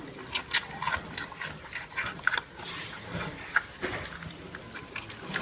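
Giant panda chewing a bamboo shoot: faint, irregular crunching and wet chewing clicks.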